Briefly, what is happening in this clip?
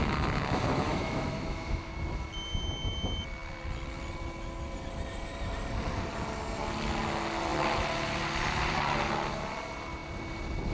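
SAB Goblin 500 electric RC helicopter in flight: a steady motor and gear whine with rotor swish that swells and fades several times as it passes and turns.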